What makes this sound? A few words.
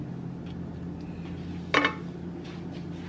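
dishes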